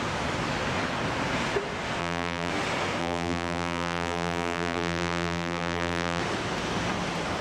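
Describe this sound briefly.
Steady rush of heavy city street traffic, with a faint low hum of vehicle engines under it.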